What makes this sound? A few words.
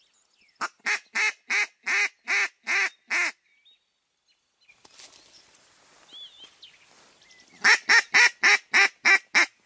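duck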